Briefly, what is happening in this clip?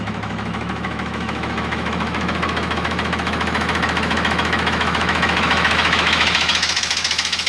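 Tractor-mounted cable tree shaker for walnut and almond harvesting, driven by a New Holland orchard tractor.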